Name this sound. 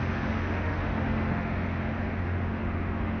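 ship engine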